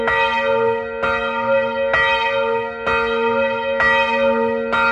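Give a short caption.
Large church bell swinging and ringing alone. Low thuds come first.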